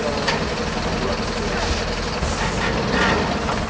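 A vehicle engine idling with a steady low rumble, under scattered voices talking in the background.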